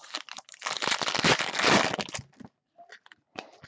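Crinkling and crackling of trading cards and their packaging being handled close to the microphone, a dense burst lasting about two seconds.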